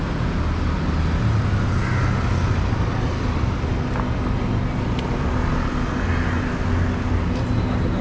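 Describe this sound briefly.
Urban street traffic noise.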